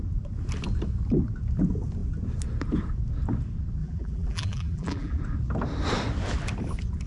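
A steady low rumble with scattered small knocks and clicks from fishing gear being handled aboard a kayak.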